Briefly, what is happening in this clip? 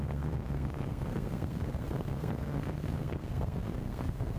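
Mikrokopter multirotor's electric motors and propellers running with a steady drone whose pitch shifts a few times as the throttle changes, buried in heavy wind noise on the onboard camera's microphone.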